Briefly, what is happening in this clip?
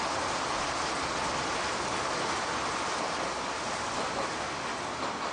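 Open-top rail cart running along the track inside a tunnel: a steady rumble of wheels on rails and motor.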